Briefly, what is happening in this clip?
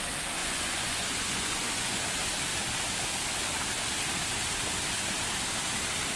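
Waterfall rushing and splashing over rocks close by: a loud, steady rush of water.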